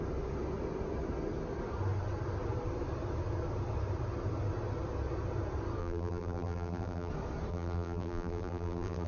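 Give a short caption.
Airliner vacuum toilet flushing, pulling a strip of toilet paper down the bowl.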